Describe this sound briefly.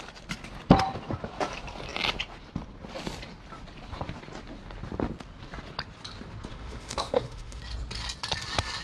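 Scattered light clicks and knocks from small objects being handled.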